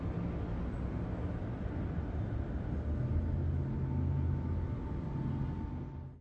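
Busy city street traffic with the low engine hum of a heavy vehicle, strongest around the middle. The sound drops out abruptly for a split second near the end.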